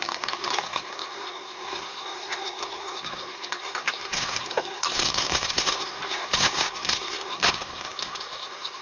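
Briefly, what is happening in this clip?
Kitchen handling sounds from mixing cookie dough in a glass bowl: spice jars shaken and tapped, clicks and scrapes as cocoa and spices go in, and dough worked by hand. A faint steady hum sits under it all.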